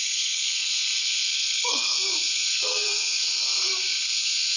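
Loud, steady hiss playing back from a video on a computer's speaker, starting and stopping abruptly, with faint voices under it.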